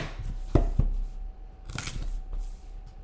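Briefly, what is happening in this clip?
Cardboard trading-card box being opened and handled by hand: irregular thunks and scrapes of cardboard as the lid comes off and the inner case of cards is pulled out.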